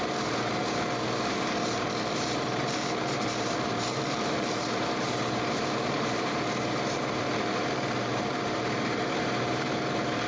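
Electric disc sander motor running steadily at speed, with the scratchy hiss of a wooden dowel end held against the spinning abrasive disc to round it off. The motor winds down near the end.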